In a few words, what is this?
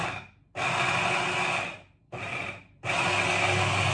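blender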